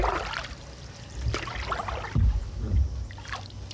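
Hand-carved wooden canoe paddle stroking through the water: a splash and trickle of water off the blade at each stroke, several strokes about a second apart, with low wind rumble on the microphone.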